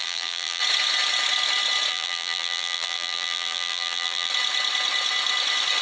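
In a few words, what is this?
crossing bell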